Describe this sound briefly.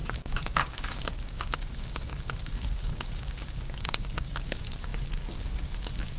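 Bonfire crackling: a steady low rumble of burning with scattered, irregular pops and snaps.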